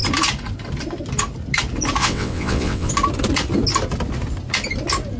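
Pigeons cooing in a loft, with many short sharp clicks and knocks scattered through.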